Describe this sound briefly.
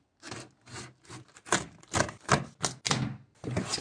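Hands opening a sealed cardboard box: a run of irregular taps, clicks and rubs on the cardboard and packing tape.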